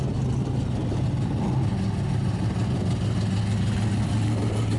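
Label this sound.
race car engine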